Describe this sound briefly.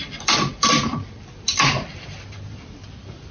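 Paper loops and a plastic drinking straw being handled and taped together on a table: a few short, sharp crinkles and taps.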